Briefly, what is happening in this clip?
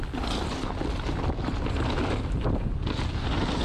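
Wind rushing over a rider-worn camera's microphone as a downhill mountain bike is ridden fast over rough dirt trail, mixed with tyre noise and rattling knocks from the bike.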